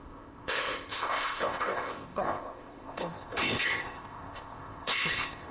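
Small metal diamond core bits for porcelain tile being tossed into a cardboard box, landing with three sharp metallic clatters about a half, three and a half and five seconds in.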